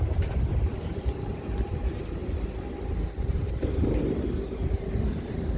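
Wind buffeting the microphone in uneven gusts, over a faint steady hum, with a brief louder rush about four seconds in.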